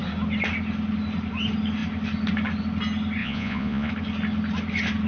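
Cats and a dog eating from plates on a tiled floor: scattered small clicks of food and dishes, with short high chirps coming and going, over a steady low hum.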